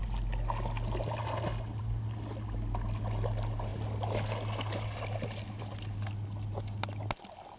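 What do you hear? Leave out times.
A puppy paddling and wading through shallow lake water, splashing irregularly.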